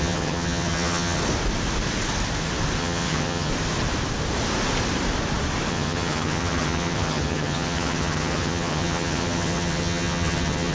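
Steady rushing of moving water, an even wash of noise that carries on without a break.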